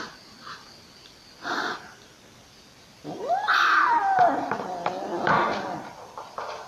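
F1 Asian leopard cat hybrid kitten giving one pitched yowl about three seconds in, rising and then falling in pitch. A few sharp clicks follow it, and two short breathy sounds come earlier.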